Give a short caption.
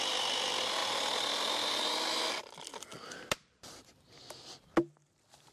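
Dewalt DCCS620 12-inch battery chainsaw running under load, its electric motor whine and chain cutting through a downed log.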